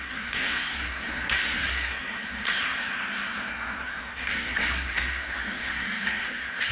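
Ice hockey play on an indoor rink: a steady scraping hiss of skates on the ice, with about eight sharp clacks of sticks and puck spread through it.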